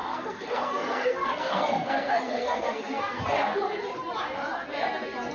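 Indistinct chatter: several people talking at once, with no single clear voice.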